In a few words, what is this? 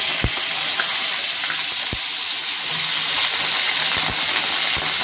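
frying food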